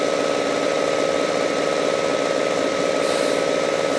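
A steady mechanical hum with a thin high whine over it, unchanging throughout.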